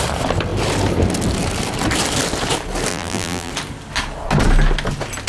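Rustling and scattered knocks, with one heavy thump about four and a half seconds in.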